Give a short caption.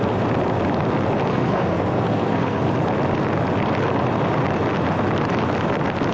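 Gasoline fire burning, a steady, dense rushing noise that begins suddenly and holds even throughout; it is ignited fuel vapour from a pan of gasoline used for cleaning.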